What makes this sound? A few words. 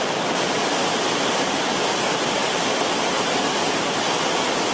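river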